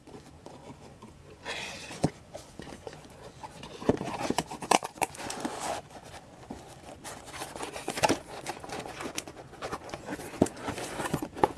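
Cardboard box and packaging being handled and opened by hand: irregular rustling, scraping and sharp taps.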